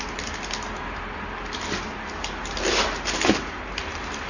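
Thin plastic packaging crinkling and rustling under hands pressing on a vacuum-packed cushion, over a steady low hum, with a louder rustle about two and a half seconds in.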